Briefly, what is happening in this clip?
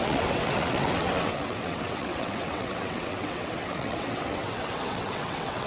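Shallow mountain stream flowing over rocks.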